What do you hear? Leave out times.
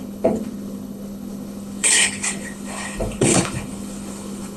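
Scattered light kitchen taps and clinks.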